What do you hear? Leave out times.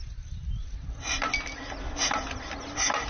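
Single-cylinder stationary diesel engine being hand-cranked without firing.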